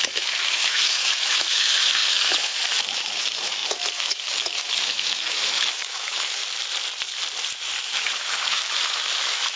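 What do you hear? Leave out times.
Fish pieces, rubbed with salt and turmeric, sizzling steadily in hot mustard oil in a wok.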